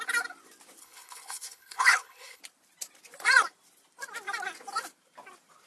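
A domestic animal calling: about four short calls that bend in pitch, the two in the middle the loudest.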